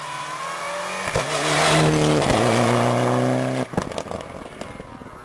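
Rally car at full throttle coming up close and passing at speed: its engine runs at high revs, grows louder, and drops in pitch as it goes by about two seconds in. The sound breaks off sharply about three and a half seconds in.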